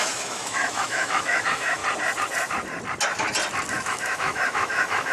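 A dog panting quickly and evenly, about five breaths a second.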